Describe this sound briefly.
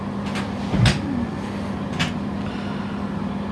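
Steady low electrical hum.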